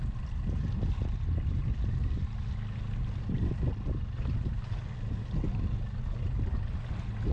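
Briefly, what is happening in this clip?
Mercury 60 outboard motor running steadily at low boat speed, with wind noise and choppy water slapping against the hull in irregular knocks.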